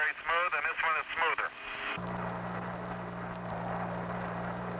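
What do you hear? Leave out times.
Indistinct mission air-to-ground radio voice, thin and narrow like a radio link, opening with a short high beep.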